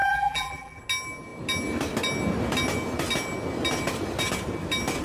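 A bell-like chime fades out in the first second. Then a train passes close by: a rumble with the rhythmic clickety-clack of wheels over rail joints, about three clacks a second.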